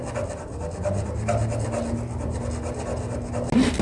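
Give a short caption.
A loose hacksaw blade held by hand sawing through a water pipe in a cramped space.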